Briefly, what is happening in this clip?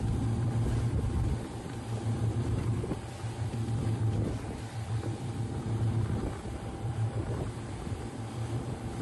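Twin 150 hp outboard motors running steadily at cruising speed, a loud low drone with wind and spray noise.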